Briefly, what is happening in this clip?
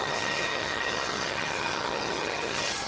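Gulfstream C-20 jet's twin Rolls-Royce Spey turbofans running at taxi power: a steady high whine over a roar.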